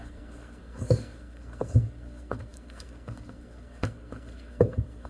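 Raw chicken pieces being pressed and patted into seasoned flour in a stainless steel bowl with a gloved hand: a string of soft, irregular taps and dull thuds.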